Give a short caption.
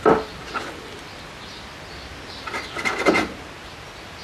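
Hand tools working on a rusty small tiller engine as it is stripped down: a busy run of light metallic clicks, ticks and clinks.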